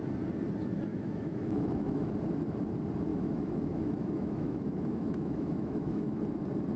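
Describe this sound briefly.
Steady low drone of a jet airliner's cabin noise heard beside the wing window.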